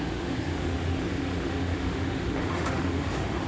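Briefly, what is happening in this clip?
Volvo EC350DL crawler excavator's diesel engine running steadily as the machine works its arm.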